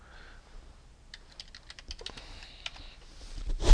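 Typing on a computer keyboard: a quick run of key clicks, then a single louder thump near the end.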